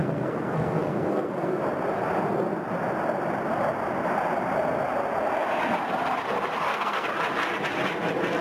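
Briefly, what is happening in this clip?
Jet engines of a BAE Hawk Mk120 and Saab Gripen fighters manoeuvring overhead: a continuous rushing jet noise that swells and fades.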